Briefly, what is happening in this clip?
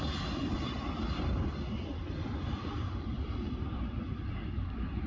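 Jet engines of a Transavia Boeing 737 running loud as the airliner rolls along the runway. The sound is a dense roar with a whining edge that dulls and fades as the plane moves away.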